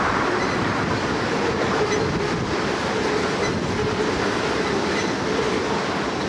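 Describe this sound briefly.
Tank cars of a freight train rolling past, with a steady noise of steel wheels on rails.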